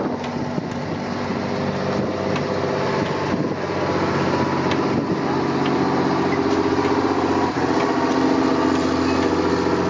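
Heavy ex-military six-wheeled truck's engine pulling hard under load as it drags a tractor-pulling weight sled. The engine note is steady and gets louder and slightly higher about halfway through.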